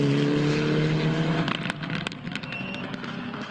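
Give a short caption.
Subaru Impreza rally car's engine revving hard through the gears as it approaches and passes, the pitch climbing with each gear and dropping at each shift and braking, loudest in two stretches before fading away.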